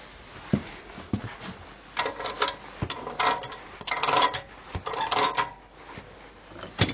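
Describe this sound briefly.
Irregular clinking, knocking and scraping of metal tools and parts during plumbing work.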